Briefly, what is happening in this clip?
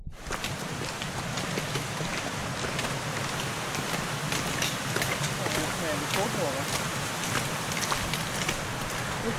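Steady rush of wind and movement noise on a body-worn camera microphone while running on a wet forest trail, with many light footfall ticks and faint voices.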